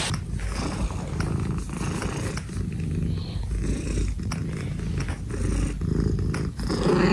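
Senior calico cat purring steadily close to the microphone, with a short meow near the end.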